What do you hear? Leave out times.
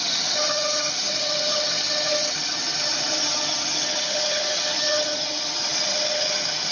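CNC router spindle whining at a steady high pitch as its small bit carves relief patterns into a wood panel, with a constant hiss of cutting over it. The whine drops out briefly several times and comes straight back.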